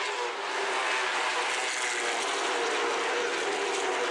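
A pack of Late Model stock cars running together at racing speed, their V8 engines making a loud, steady drone with slight shifts in pitch.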